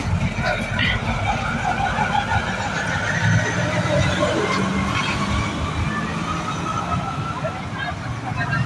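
Roadside street ambience: a steady low traffic rumble with faint voices, after a short laugh at the start.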